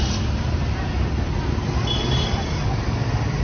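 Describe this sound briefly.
Steady roadside traffic rumble.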